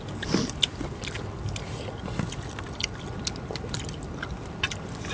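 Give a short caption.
People eating at close range: quiet chewing with scattered light clicks of a spoon and fingers on plates.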